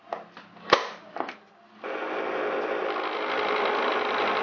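A few sharp taps and clicks of hand tools on a scrap wood block, the loudest about a second in. Then, from about two seconds in, a bench drill press runs with a steady hum, its twist bit boring into the block.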